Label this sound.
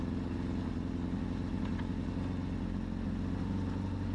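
buggy engine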